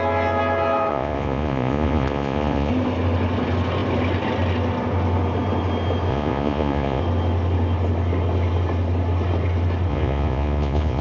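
Diesel freight locomotives (EMD SD40 and GE C30 types) sounding their multi-tone air horn, which cuts off about a second in, then a steady rumble of the engines and the train rolling past.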